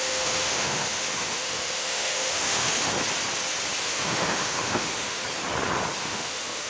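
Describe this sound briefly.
Electric mist sprayer running.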